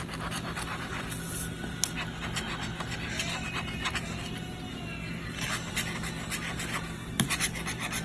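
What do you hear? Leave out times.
A bottle opener's edge scraping the coating off a lottery scratch-off ticket: a faint, steady rasp of short scratching strokes.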